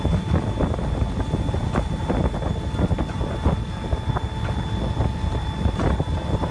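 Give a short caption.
Passenger train rolling along, heard from on board: a steady low rumble with irregular knocks and clatter from the running gear, a few faint steady whines, and wind buffeting the microphone.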